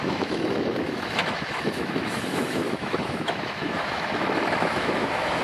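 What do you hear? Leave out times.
Scania P380 tipper's diesel engine running as the loaded 8x4 truck manoeuvres.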